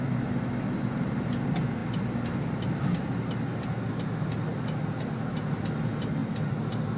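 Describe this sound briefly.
Car running on the road heard from inside the cabin: steady engine and tyre noise.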